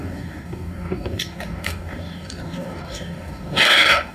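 A person chewing Doritos nachos with soft, scattered mouth clicks, picked from a glass dish by hand. About four seconds in comes a short, loud rush of noise lasting about half a second.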